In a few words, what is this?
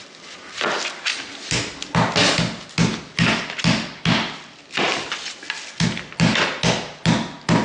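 meat hammer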